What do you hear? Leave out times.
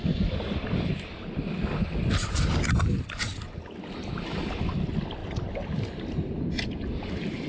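Wind buffeting the microphone on an open boat while a spinning reel is wound in against a hooked pike.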